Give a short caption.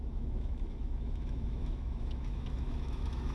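Car driving on a wet road, heard from inside the cabin: a steady low rumble of road noise with a low engine hum.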